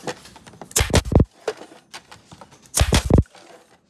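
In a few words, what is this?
nail gun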